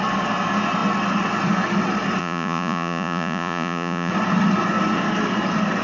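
Steady murmur of a ballpark crowd, even and without distinct cheers or words.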